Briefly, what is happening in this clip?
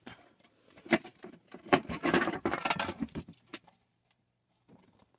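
Thin sheet-metal parts of an Iwatani portable butane stove being handled and pulled apart.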